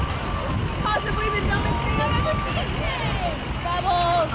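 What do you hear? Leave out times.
Steady low rumble of road traffic from a nearby multi-lane road, with scattered voices of people around.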